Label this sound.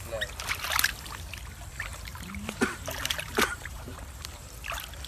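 water splash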